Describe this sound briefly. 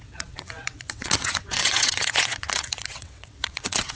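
Clear plastic zip-lock bags crinkling and rustling as they are handled, in repeated bursts of crackling.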